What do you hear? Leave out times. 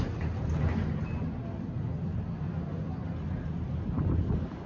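Historic tram running on its rails, heard from on board.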